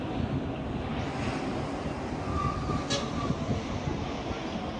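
Steady rumble of a moving vehicle heard from on board, with a few faint short squeals and a brief click about three seconds in.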